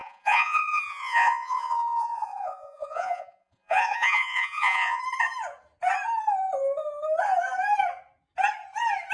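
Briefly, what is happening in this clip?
Dog howling.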